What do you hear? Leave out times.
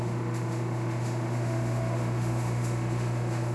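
Over-the-range microwave oven running mid-cycle while heating food: a steady, unchanging hum with a strong low drone.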